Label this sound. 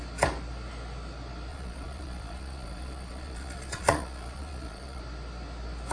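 woodworking tools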